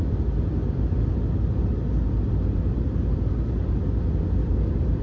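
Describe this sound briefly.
Steady low cabin roar inside an Airbus A319-132 in flight on approach: engine noise from its IAE V2500 engines and airflow over the extended flaps.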